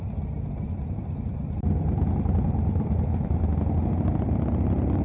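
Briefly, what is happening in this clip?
BMW R 1200 RT motorcycle ridden slowly among other motorcycles: its boxer-twin engine running under wind and road noise.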